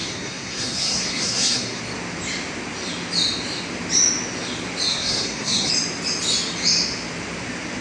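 Small birds chirping: about a dozen short, high chirps at irregular intervals.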